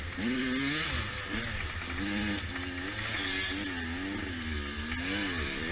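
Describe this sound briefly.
A 100cc dirt bike engine being ridden hard, its pitch rising and falling over and over as the throttle is worked and gears are changed, with a few short rushes of noise in between.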